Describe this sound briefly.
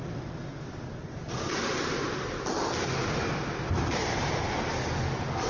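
Squash court sounds: the ball thudding off the walls and players moving on the court.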